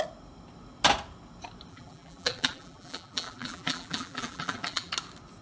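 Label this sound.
blender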